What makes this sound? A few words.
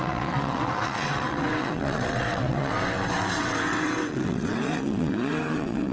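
race car engine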